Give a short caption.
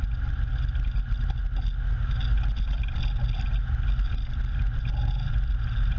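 Four-wheel drive on the move over a dirt track, heard from a camera mounted under the vehicle beside the front wheel.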